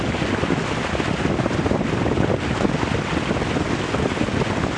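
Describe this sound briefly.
Steady wind buffeting the microphone of a boat-mounted camera, mixed with water rushing and splashing past the hulls of a Weta trimaran sailing fast in gusty wind.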